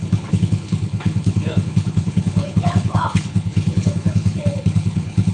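A small engine running steadily with a rapid, even low pulse, with faint voices in the background.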